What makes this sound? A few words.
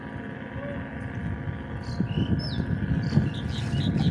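birds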